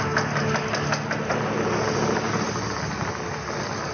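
The Mirage's artificial volcano erupting: a loud, continuous rumbling roar, with a run of sharp pops and crackles in the first second and a half, easing slightly toward the end.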